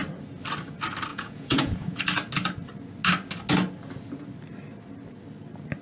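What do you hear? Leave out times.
Computer keyboard keys tapped a few at a time, typing gain values into a mixing program.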